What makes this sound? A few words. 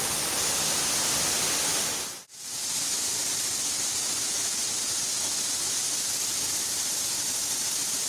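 waterfall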